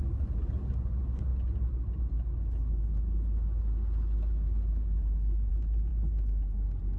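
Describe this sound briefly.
Tofaş car with a Konya-style aftermarket exhaust, heard from inside the cabin while driving: a steady deep exhaust rumble.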